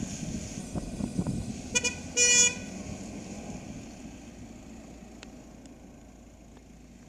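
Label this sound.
vehicle horn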